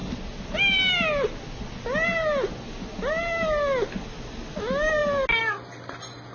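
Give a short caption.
Domestic cats meowing, several cats one after another.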